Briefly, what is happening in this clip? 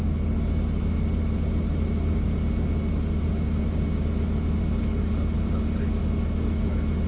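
A helicopter's engine and rotor give a steady, unbroken low drone.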